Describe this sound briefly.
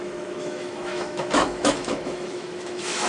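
Cabin of a Düsseldorf SkyTrain suspended monorail car as it comes to a stop at the station. A steady hum runs throughout.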